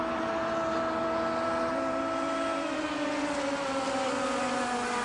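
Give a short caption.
CMB 45 7.5cc two-stroke nitro engine of a model offshore racing boat running flat out, a steady high-pitched engine note, with more than one engine tone heard at once.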